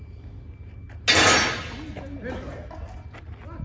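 A single sudden loud crash about a second in, dying away within about half a second, then faint distant voices.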